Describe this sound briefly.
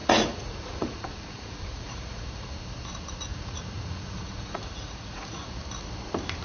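Light clicks and knocks of hard plaster rock castings being handled.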